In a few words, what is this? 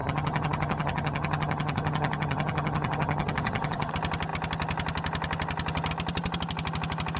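boat engine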